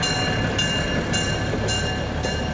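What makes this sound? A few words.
railbus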